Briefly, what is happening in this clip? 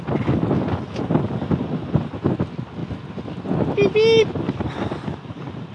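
Wind buffeting the microphone in uneven gusts.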